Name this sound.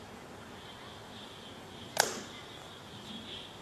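tai chi movement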